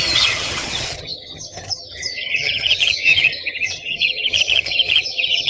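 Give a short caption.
Birds chirping and singing: a steady run of short falling whistles and quick trills.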